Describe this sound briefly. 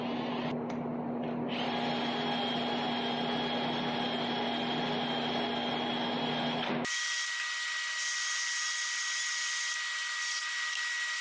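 Cordless drill spinning a wire cup brush.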